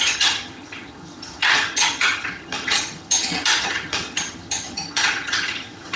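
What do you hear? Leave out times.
Irregular metallic clicks and clinks from a hand tool working the fender-stay bolts on a bicycle's front fork as they are tightened.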